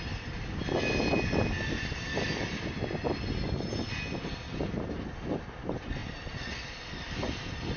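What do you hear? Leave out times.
Loaded Herzog gravel train's hopper cars rolling slowly past at yard speed, wheels knocking and clacking irregularly over rail joints. A high wheel squeal comes and goes several times.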